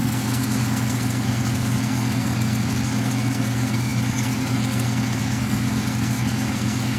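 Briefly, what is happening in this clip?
Steady low electric hum, with a faint hiss from chicken livers simmering in a stainless steel frying pan.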